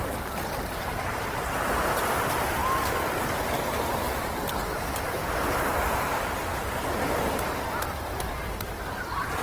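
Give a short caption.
Sea waves washing against a rocky shore: a steady rushing that swells and eases a couple of times.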